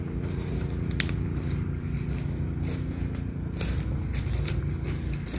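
Footsteps crunching and crackling on dry leaves and twigs on a woodland dirt path, a scatter of sharp irregular clicks over a steady low hum.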